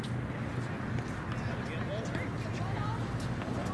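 Outdoor tennis court ambience: a steady low hum with faint, indistinct voices and a few short, sharp taps.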